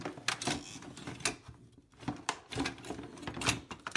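Metal hand tools clattering and knocking against each other as they are rummaged through in a toolbox: a busy run of irregular knocks and rattles that stops near the end.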